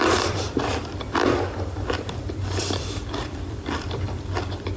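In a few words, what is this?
eating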